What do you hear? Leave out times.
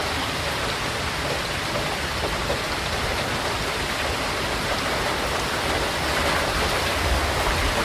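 Steady hurricane rain falling, an even hiss that swells a little louder.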